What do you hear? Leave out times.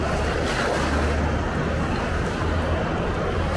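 Floodwater of a swollen river rushing over and past a submerged trail, a steady wash of moving water.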